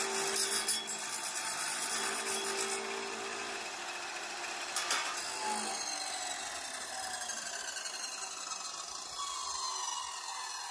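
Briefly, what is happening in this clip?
Abrasive chop saw with a fibre cutting disc grinding through a metal channel.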